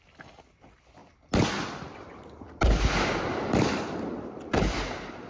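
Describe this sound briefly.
Miracle 'Never Say Die' consumer fireworks cake firing shot after shot.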